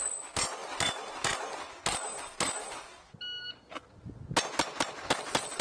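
9mm pistol firing frangible lead-free rounds at close-range steel targets: six shots about half a second apart, each with a ring off the steel, the last strings of a 3-2-3 drill. After a short tone and a pause, a faster run of about nine gunshots follows, about five a second.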